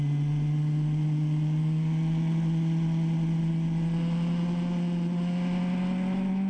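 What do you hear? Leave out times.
BMW S1000RR's inline-four engine at high revs, heard from on board at speed.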